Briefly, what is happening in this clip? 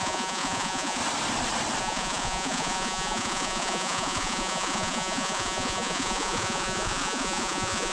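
Waterfall pouring steadily, heard from the foot of the fall: a dense, even rush of falling water.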